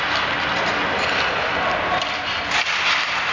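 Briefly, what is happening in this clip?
Ball hockey game play: a steady noise of play with many sharp knocks scattered through it, from sticks and the ball striking each other and the boards.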